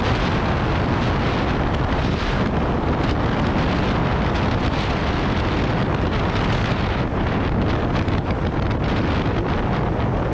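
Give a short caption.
Steady wind rush on the microphone of a motorcycle at road speed, with the bike's engine and road noise blended underneath.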